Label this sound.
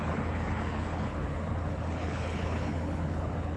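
steady noise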